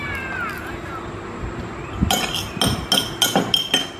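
A metal spoon clinking repeatedly against a ceramic plate while rice is scooped up, about seven sharp ringing clinks in the last two seconds. A short high-pitched falling squeal comes at the very start.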